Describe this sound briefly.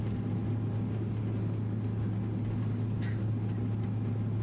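Cabin noise of a Boeing 767-300 taxiing: a steady low drone from the engines at taxi power and the cabin air, with a few faint ticks.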